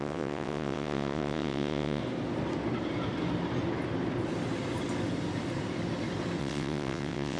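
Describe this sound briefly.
GE B23-7 diesel-electric locomotives, with 12-cylinder GE 7FDL engines, running steadily as the train moves along the track.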